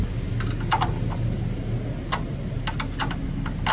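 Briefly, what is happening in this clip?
Irregular small clicks and light clinks of hand-tool work on motorcycle brake parts.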